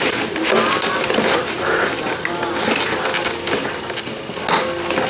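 A plastic wiring connector is pushed into the plastic top flange of a new fuel pump assembly. There are a few light plastic clicks and handling noises, then one sharper click about three-quarters of the way through as the connector snaps into place.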